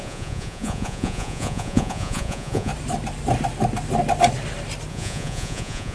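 Scissors snipping through fabric and fused interfacing, trimming the edges: a run of irregular short snips and clicks, over a steady low hum.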